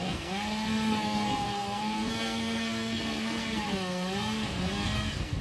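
Chainsaw running at high revs with a steady, buzzing note that sags briefly a few times as the bar bites into the wood, then drops and cuts off near the end.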